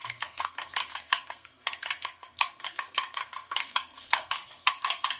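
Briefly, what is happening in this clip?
Eggs being beaten fast with a steel spoon in a bowl.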